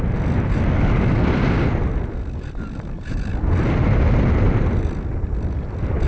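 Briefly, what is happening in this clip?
Airflow buffeting the microphone of a small keychain camera riding on an electric RC plane in flight.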